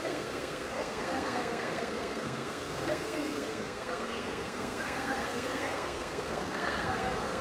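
Steady room noise in a hair salon, with faint voices talking in the background.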